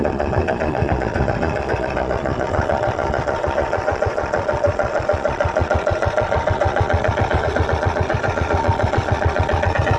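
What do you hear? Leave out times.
A small farm tractor's engine running with a rapid, even chugging beat as it drives over a ploughed field.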